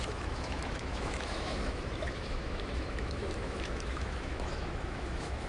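Steady rush of high water running through a nearly wide-open dam, with a few faint clicks.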